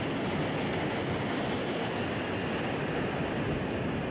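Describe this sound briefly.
Kyushu Shinkansen bullet train passing a platform without stopping at about 260 km/h: a dense rush of wind and wheel-on-rail noise.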